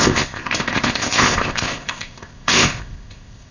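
Clear plastic packaging bag crinkling and rustling as it is handled and cut open with scissors, with one sharp snip about two and a half seconds in, the loudest sound.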